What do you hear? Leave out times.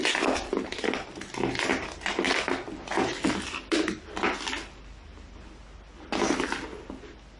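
Crunchy slime full of foam beads being stirred and folded with a wooden stick in a glass bowl.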